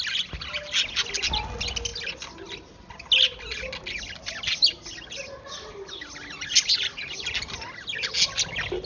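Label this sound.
budgerigar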